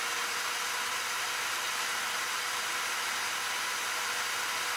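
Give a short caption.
Electric hand drill, its trigger worked by a servo, running at high speed to wind solder onto a spool.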